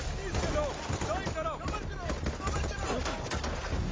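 Battle-scene film soundtrack: the deep rumble of an explosion dies away in the first half second, then scattered gunfire cracks mix with short shouted voices.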